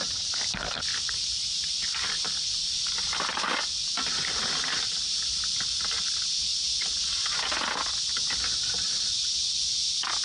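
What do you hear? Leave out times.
A steady, high-pitched insect chorus, with scattered clinks and knocks from a metal ladle and cooking pot being handled.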